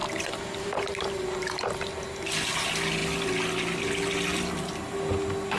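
Water splashing and sloshing as cassava chunks are rubbed clean by hand in a metal basin, with a few sharp splashes. About two seconds in, the basin is tipped and its water pours out onto concrete in a steady rush lasting about two seconds.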